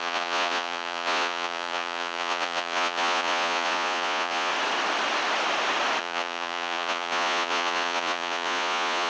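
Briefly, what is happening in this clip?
Mountain stream and waterfall rushing and splashing over boulders, a steady loud rush of water.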